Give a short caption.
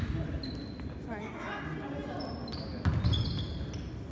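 Basketball bouncing on a hardwood gym floor during play, amid overlapping voices of players and spectators, all echoing in a large gymnasium.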